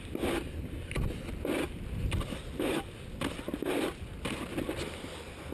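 Snowboard scraping and carving over packed snow, coming in irregular surges about twice a second, over a steady low wind rumble on the microphone.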